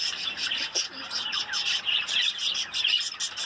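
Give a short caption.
Many small birds chirping and twittering in a dense, continuous high-pitched chorus.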